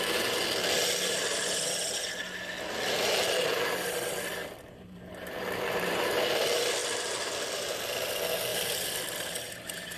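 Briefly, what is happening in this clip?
3Racing RC drift car driving and sliding on coarse asphalt: a continuous rasping, rattling scrape from its hard plastic wheels on the road, swelling and fading as it turns.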